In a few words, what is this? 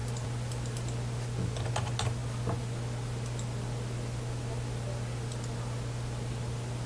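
computer keyboard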